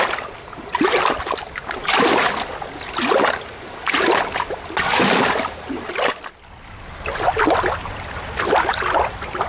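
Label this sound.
water lapping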